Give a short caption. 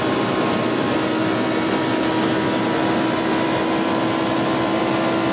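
Supercar cruising flat out in seventh gear at over 300 km/h, heard inside the cabin: a steady engine drone with a few held tones over loud wind and tyre rush.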